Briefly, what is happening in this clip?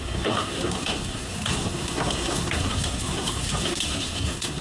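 Irregular crackling and snapping of twigs and brush around an open safari vehicle edging slowly through thick bush, with a low steady rumble underneath.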